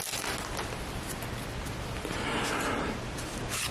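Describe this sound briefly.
A hockey card pack's plastic wrapper crinkling as it is handled and torn open.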